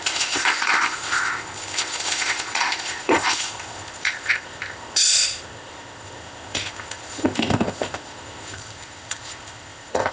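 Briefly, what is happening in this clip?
Kitchen cooking sounds: utensils and food clinking, knocking and rattling against a pan in short scattered bursts, some of them quick runs of ticks, over a steady low hum.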